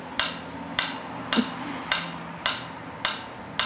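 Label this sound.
metronome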